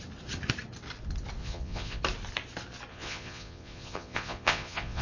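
Cards of an oracle deck, the Dark Mirror deck, being shuffled and handled for a draw: a run of faint, irregular soft clicks and flicks.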